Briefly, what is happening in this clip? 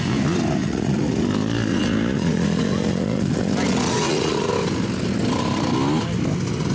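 Off-road dirt-bike engines revving and easing off as riders work their way round an enduro-cross course.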